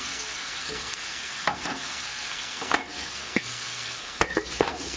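Diced snake gourd and greens sizzling steadily in oil in a skillet over medium heat, with a few sharp metal clinks and scrapes as a slotted spatula stirs against the pan and the lid goes on.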